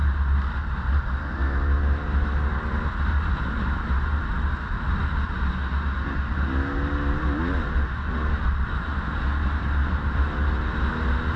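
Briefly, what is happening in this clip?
Off-road motorcycle engine revving up and down while riding a rough trail, its pitch climbing again and again through the gears, over a heavy rumble of wind on the microphone.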